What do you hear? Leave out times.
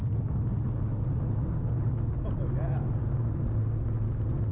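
Motorcycle engine running steadily at trail-riding pace, a constant low drone with no pauses, with some wind on the microphone.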